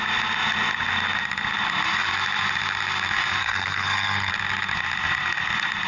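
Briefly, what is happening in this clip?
IMCA stock car's V8 engine running hard at racing speed, heard from inside the cockpit, with the onboard camera rattling over it.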